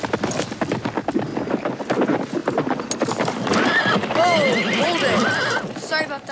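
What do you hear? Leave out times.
Several horses galloping on packed dirt, a dense clatter of hoofbeats.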